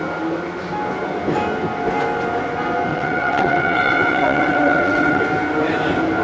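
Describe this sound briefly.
Konan Railway 6000 series (ex-Tokyu 6000) electric train heard from the driver's cab as it accelerates, its motors and gears whining in several tones that slowly rise in pitch.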